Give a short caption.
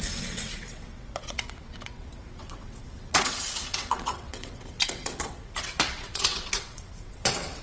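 Parts of a cut-open oil filter, a steel canister, spring and valve pieces, being handled and set down on a metal workbench: a string of irregular metallic clinks, knocks and short scrapes over a steady low hum.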